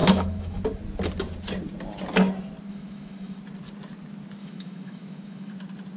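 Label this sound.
wire cutting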